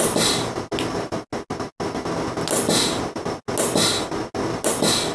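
Pneumatic solder paste dispenser cycling: its solenoid valve gives a sharp click followed by a short hiss of air, about four times at uneven spacing. The paste is not coming out, which the owner thinks is a nozzle blocked with old paste.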